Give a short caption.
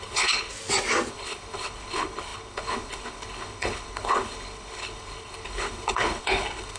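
Metal spoon scraping and knocking against a stainless steel pan at irregular intervals as flour and butter are stirred and toasted until they colour.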